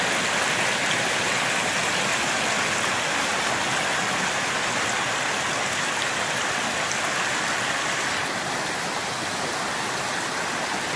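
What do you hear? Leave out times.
Shallow, rocky forest creek running over stones.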